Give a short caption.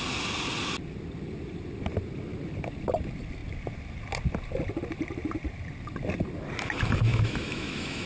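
Steady rush of flowing stream water.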